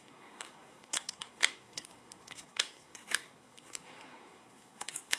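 Handling noise from an opened smartwatch being turned over in the hands: irregular sharp clicks and ticks from its case and strap, with a few soft rubbing sounds between them.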